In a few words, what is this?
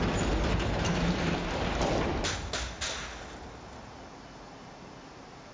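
metal gate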